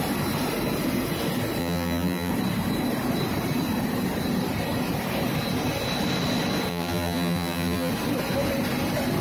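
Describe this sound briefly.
Steady running noise of a twin-screw-extruder puffed-snack production line: the motors, fans and conveyors of the stainless steel dryer running together, with a thin high whine over a low hum.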